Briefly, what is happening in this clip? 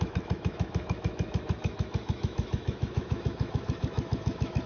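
1970s Case 220 garden tractor's single-cylinder engine idling with slow, distinct firing beats.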